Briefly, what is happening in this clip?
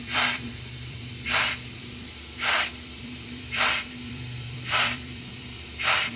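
Steam sound of an H0-scale model Renfe steam locomotive setting off: a short whistle.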